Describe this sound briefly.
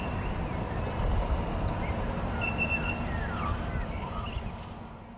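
Pacific National 81 and 82 class diesel-electric locomotives running as light engines, their engine rumble and steady hum dying away as they move off.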